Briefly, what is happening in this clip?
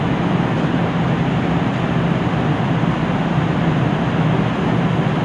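KiHa 75 diesel railcar's engine idling steadily while the train stands at a station, a constant low hum with a broad rumble and no change in pitch.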